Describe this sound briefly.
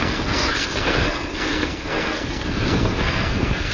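Wind rushing over the action camera's microphone on a fast mountain-bike descent, with the tyres rolling over a dirt trail and the hardtail's frame and chain rattling at every bump.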